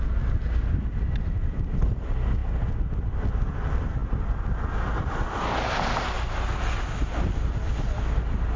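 Strong wind buffeting the camera microphone, a steady low rumble, with a louder rushing swell about halfway through.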